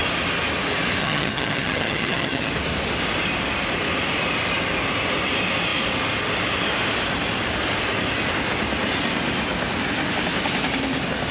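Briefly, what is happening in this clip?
Freight train of autorack cars rolling past: steady rumble and rattle of steel wheels on rail with clickety-clack over the joints.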